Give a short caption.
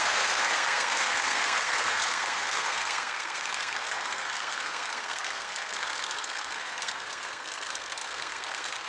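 Model train running on its track, a steady whirring rush of wheels and motors. It fades as the train draws away.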